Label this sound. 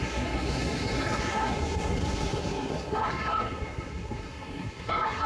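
siren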